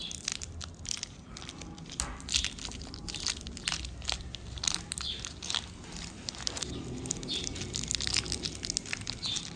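Someone chewing a bite of Hershey's milk chocolate: a steady run of wet clicks and smacks from the mouth.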